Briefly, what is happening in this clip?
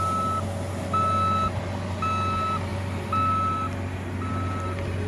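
New Holland L218 skid steer's diesel engine running steadily.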